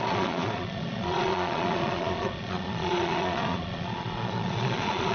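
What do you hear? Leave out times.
A hand-held turning chisel cutting a spinning wooden baluster spindle on a woodturning lathe.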